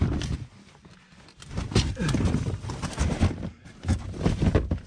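Loose rocks knocking and a cardboard box scraping as a boxed inflatable boat is shoved ahead through a tight crawl over rubble, in irregular bursts with a short lull about a second in.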